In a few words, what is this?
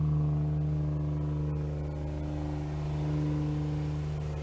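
car engine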